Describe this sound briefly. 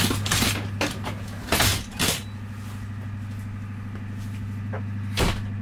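An ambulance idles with a steady low hum while a gurney is rolled and loaded into the back, rattling and clanking.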